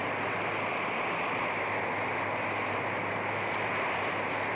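Storm wind blowing steadily, an unbroken rushing noise with no letup, over a faint low hum in the soundtrack.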